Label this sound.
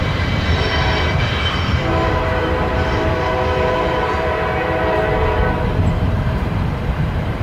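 train horn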